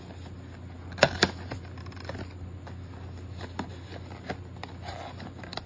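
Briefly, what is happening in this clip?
Small cardboard box being handled and its flaps opened: light scrapes and ticks of paperboard.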